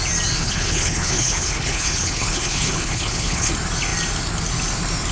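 Steady outdoor background noise with faint bird chirps now and then.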